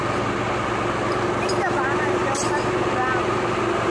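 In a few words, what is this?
excavator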